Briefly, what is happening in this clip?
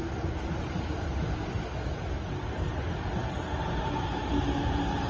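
E231 series electric commuter train pulling into a station: wheels rumbling on the rails.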